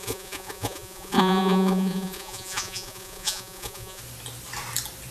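A person eating macaroni and cheese hums one steady "mmm" of enjoyment, with the mouth full, about a second in. A few soft clicks follow in the second half, over soft chewing.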